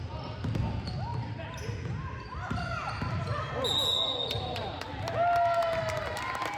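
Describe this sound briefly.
Basketball game on a hardwood gym floor: the ball bouncing as it is dribbled, mixed with players' and spectators' voices calling out.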